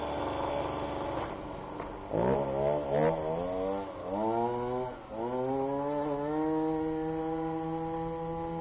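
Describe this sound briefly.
Goped G2D Sport scooter's small two-stroke engine revved hard over and over while standing, its pitch swinging up and down.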